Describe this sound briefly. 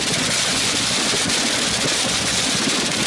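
Front-engine AA/FD fuel dragster's supercharged, nitromethane-burning V8 cackling at idle, loud and steady throughout.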